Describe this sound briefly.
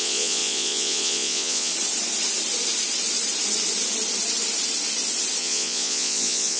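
Steady sizzling hiss of paneer tikka skewers cooking on a hot tawa, basted with oil.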